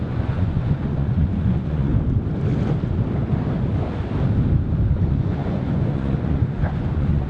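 Wind buffeting the microphone over the rush of sea waves around a sailing yacht under way; a steady, rumbling noise with no distinct events.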